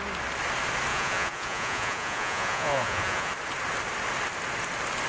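Heavy rain pouring down: a steady, even hiss of the downpour.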